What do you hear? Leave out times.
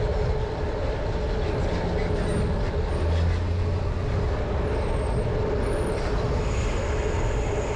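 Steady wind and road noise from a moving bicycle in city traffic, heavy in the low end, with a steady hum throughout.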